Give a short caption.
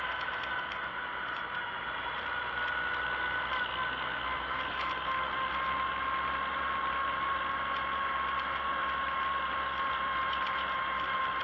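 Tractor engine running steadily under way, with a steady whine.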